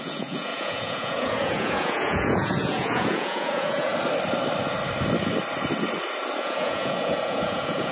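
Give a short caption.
Brazing torch burning with a steady hiss as its flame heats a copper line joint to unbraze it from a heat pump's reversing valve.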